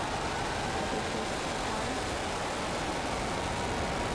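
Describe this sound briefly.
Falcon Heavy's 27 Merlin rocket engines firing at liftoff, a loud, steady noise of rocket exhaust.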